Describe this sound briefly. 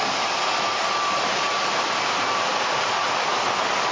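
Steady factory-floor machinery noise, loud and even.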